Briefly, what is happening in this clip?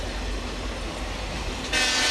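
Union Pacific diesel locomotive's multi-note air horn sounding loud.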